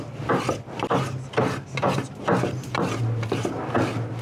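Two large kitchen knives chopping raw beef by hand on a wooden cutting board: a quick, uneven run of chops about three a second as the blades strike the board, hand-mincing the meat.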